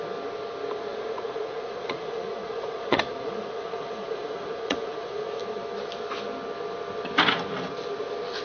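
Light metal clicks and knocks as the aluminium side plate of a Penn International 80 reel is fitted onto the frame and screwed down, the sharpest about a third of the way in and a double knock a little after two thirds, over a steady hum.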